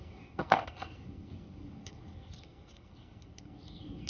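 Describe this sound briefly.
Small metal parts of a Manfrotto 410 geared tripod head being handled during disassembly: scattered light clicks and taps.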